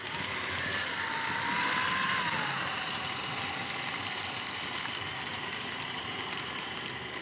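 Gützold model of a BR 52 steam locomotive running past with its freight train. The motor whine rises and falls as the locomotive goes by, over the rumble of the wheels on the track.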